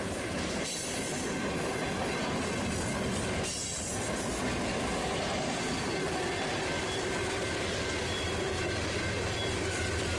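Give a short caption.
Freight cars rolling past at a crossing, steel wheels squealing in steady high tones and clacking over rail joints.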